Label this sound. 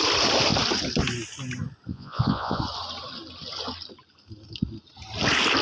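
water splashing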